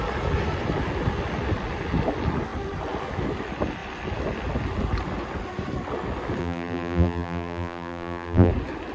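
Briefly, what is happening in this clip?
Riding noise of a Ride1UP Core 5 electric bike at about 20 mph: wind on the microphone and the tyres rumbling and knocking over wooden boardwalk planks.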